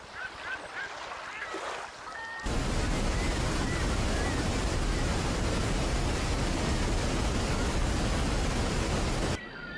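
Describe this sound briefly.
A large flock of gulls calling, many cries overlapping.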